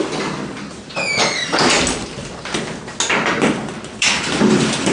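Wire-mesh cage door being unlatched and opened: metal rattles and several sharp clanks, the loudest near the end. A brief high squeak comes about a second in.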